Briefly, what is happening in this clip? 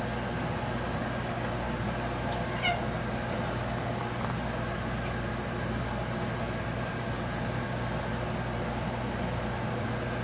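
A boat's engine machinery idling: a steady drone with several held hum tones.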